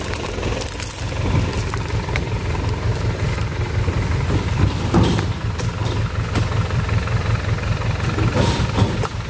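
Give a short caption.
A pickup truck's engine idling steadily.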